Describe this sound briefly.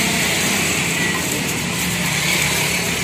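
Stone pestle grinding and scraping a wet chilli paste on a large stone grinding slab (cobek/ulekan).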